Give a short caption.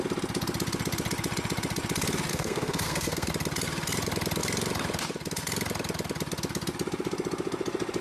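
Mini bike's small single-cylinder four-stroke engine with a straight-pipe header, running loud and rapid-firing with small rises and dips in pace.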